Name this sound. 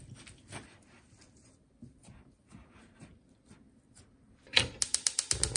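spatula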